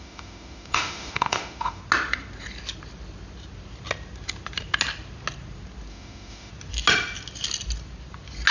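A small plastic case being handled and snapped open with a few sharp clicks, then light ticks, then square plastic sequins spilling out onto a glass dish with rattles and clicks, the loudest clack near the end.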